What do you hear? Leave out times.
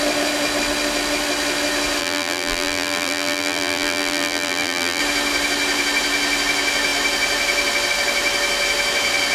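Cordless drill boring through an 18 mm board with a large 5-inch hole saw. After a sharp click.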